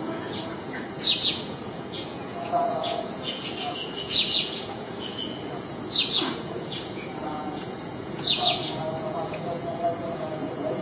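Steady high-pitched insect chorus, with a bird giving a short call of two or three quick falling notes five times, every two to three seconds.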